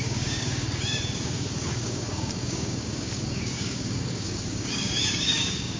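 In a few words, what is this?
vehicle engine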